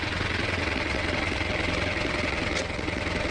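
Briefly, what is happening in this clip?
Fiat 65-90 tractor's diesel engine running, mostly at idle, its note shifting a few times.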